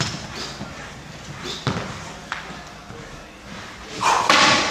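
Squash shoes on a wooden court floor during footwork drills: a few separate thuds of landing feet, then a louder scuff near the end as he pushes out of a lunge.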